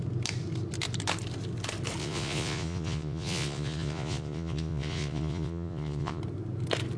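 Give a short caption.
Hands unwrapping a plastic dehumidifier box: crinkling plastic shrink wrap, a foil seal being peeled off, and the plastic tub and lid clicking and scraping, over a steady low hum.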